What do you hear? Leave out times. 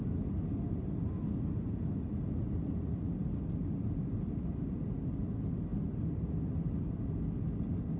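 Cabin noise inside a Boeing 737-800 taxiing: its CFM56-7B engines at low, steady taxi thrust, heard as an even deep rumble with a faint high steady whine over it.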